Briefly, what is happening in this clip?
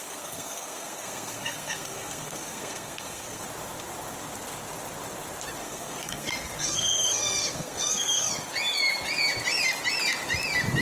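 Birds calling.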